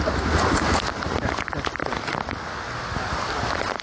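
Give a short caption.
Heavy rain and fast-flowing floodwater washing across a street, splashing around feet wading through it, with a dense, irregular patter of sharp taps throughout.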